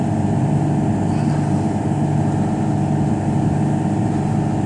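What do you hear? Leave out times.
Refrigeration condensing unit running under pressure, its compressor giving a steady, even hum of several held tones.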